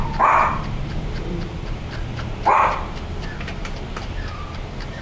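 Small slicker brush tapping and lifting through a Yorkshire terrier puppy's matted coat: three short swishes, two at the start and one about halfway through, then only faint light ticks. The swish is the sign that the brush is still catching a mat; when the brushing goes silent the mat is out.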